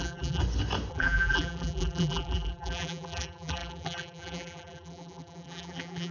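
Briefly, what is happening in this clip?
Stone pestle grinding red chilies and salt in a volcanic-stone mortar (cobek and ulekan).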